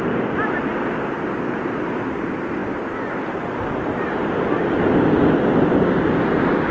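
Sea waves breaking and washing up a sandy beach, a steady surf noise that swells about halfway through. Wind rumbles on the microphone near the end.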